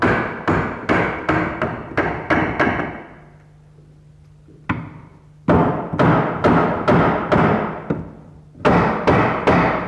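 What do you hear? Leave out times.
Wooden mallet striking a maple dining chair frame, knocking its glued joints apart.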